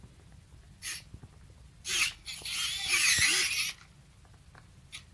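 Dalmatian Robopet robot dog toy sounding off in short harsh bursts, with a longer, louder one of about a second and a half near the middle.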